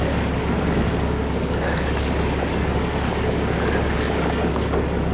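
A diesel engine idling steadily with an even, unchanging hum.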